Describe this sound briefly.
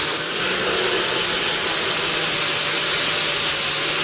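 Angle grinder with a wire wheel whirring against the rusty steel head of a splitting maul, stripping rust.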